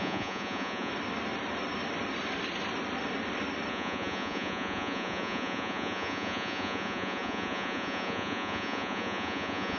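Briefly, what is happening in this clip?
Adult diaper production machine running at speed: a loud, steady mechanical drone.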